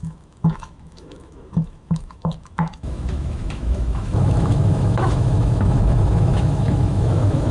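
A wooden spoon mixing a thick chili-flake seasoning paste in a glass bowl, a handful of wet squishes and clicks against the glass. From about two and a half seconds in, a pan of water at a rolling boil on the stove takes over as a steady bubbling rush with a low rumble, growing louder about a second later, with an odd tap of a spoon.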